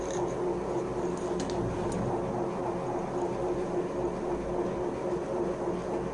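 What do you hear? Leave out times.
Steady background hum with a few faint ticks.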